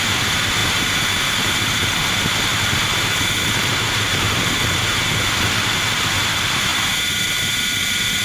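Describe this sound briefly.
RC helicopter heard from its own onboard camera: a steady high whine of motor and rotors.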